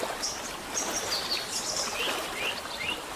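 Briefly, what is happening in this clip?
Nature ambience: birds chirping and calling over an even hiss like running water.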